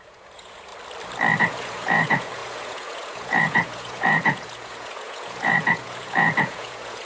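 A frog croaking six times, in three pairs about two seconds apart, over a steady background hiss.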